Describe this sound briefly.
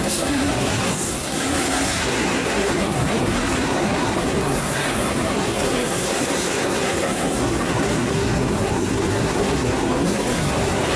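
Double-stack intermodal well cars of a freight train rolling past: a steady, loud rumble of steel wheels on rail, with brief high wheel squeals now and then.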